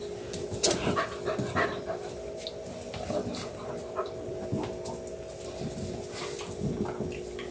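Two Airedale terrier puppies play-fighting: faint panting and short scuffling taps, the loudest about half a second in.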